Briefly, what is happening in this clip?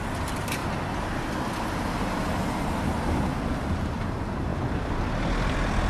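Road traffic.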